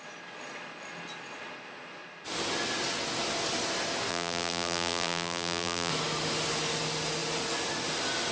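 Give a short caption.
Circular saw blade factory machinery. A milling machine cuts the blade's centre bore with faint clicks and tones.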